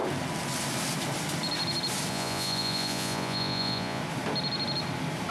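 T-Hotbox PDR induction dent-repair heater giving four short high beeps, about one a second, as its head is pressed to the panel. Each beep marks a brief heat pulse at the 0.5 setting that heats the steel to lift the remains of a dent.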